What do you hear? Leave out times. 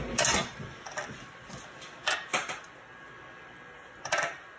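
Small metal clicks and taps of jewelry pliers being picked up and worked on a jump ring: a few sharp clicks.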